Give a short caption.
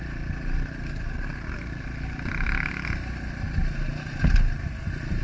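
Enduro dirt bike engine running under load as it is ridden along a rough dirt track, with a few short knocks from the bike going over bumps.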